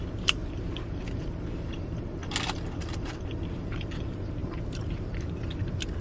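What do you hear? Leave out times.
Eating sounds inside a car: chewing a burger and curly fries, with rustles of paper wrapper and scattered small clicks, over a steady low hum of the car cabin.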